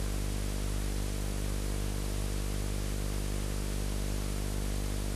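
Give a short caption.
Steady electrical hum with hiss and no live sound at all: the camcorder recorded with its microphone unplugged.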